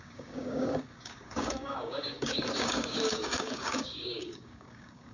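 Indistinct, low talking mixed with quick clicking mouth sounds of someone eating, thickest in the middle and dying down near the end.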